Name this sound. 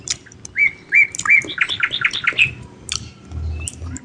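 bird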